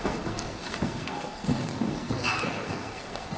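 Hoofbeats of a horse turning in a western spin on soft arena sand: quiet, muffled thuds of the footfalls.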